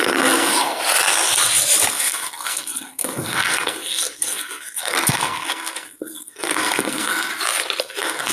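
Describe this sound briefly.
Dry lump charcoal crunching and crackling in irregular bursts.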